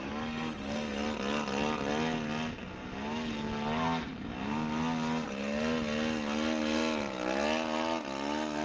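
Engine and propeller of a 42%-scale RC aerobatic plane, a large two-stroke petrol engine, running loud under constant throttle changes as the plane hovers and tumbles. Its pitch rises and falls every second or two.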